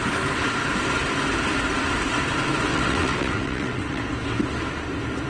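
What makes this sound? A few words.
parking machinery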